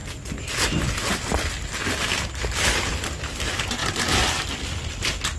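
Clear plastic wrapping crinkling and rustling as it is pulled off stainless-steel idli plates, with a few light clicks near the end.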